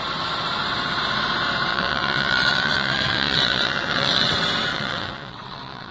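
Electric motor and gear whine of a Traxxas TRX-6 Mercedes-Benz G 63 6x6 RC crawler driving through deep snow. It grows louder as the truck passes close, then drops away abruptly about five and a half seconds in.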